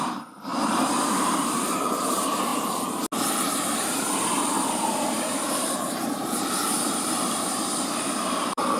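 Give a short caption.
Greenwood propane weed torch burning at full flame, a loud steady rushing roar of the gas jet, with a few brief drop-outs.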